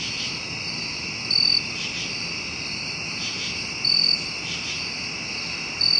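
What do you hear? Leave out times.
Chorus of night-singing insects.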